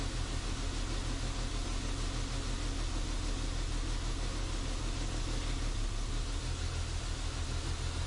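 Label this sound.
car engine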